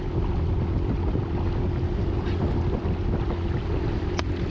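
Yamaha WaveRunner personal watercraft engine idling, a steady low hum, with wind noise on the microphone. A single sharp click about four seconds in.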